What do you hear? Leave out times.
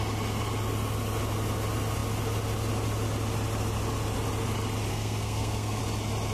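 New Holland 5620 tractor's diesel engine running steadily under load while it drives a tractor-mounted reaper cutting standing crop, a constant low-pitched engine note with the reaper's machinery running along with it.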